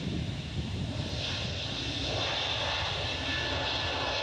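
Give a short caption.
Airliner's jet engines at take-off power as it accelerates down the runway.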